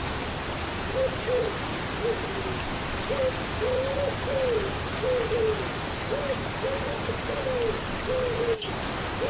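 A steady rush like flowing water, with a run of about a dozen soft, low hoots, each bending up and then down in pitch, and one short high chirp near the end.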